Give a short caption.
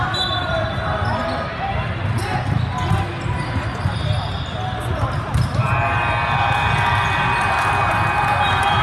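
Large sports-hall ambience during indoor volleyball play: background spectator chatter, short high sneaker squeaks on the hardwood court, and ball thuds.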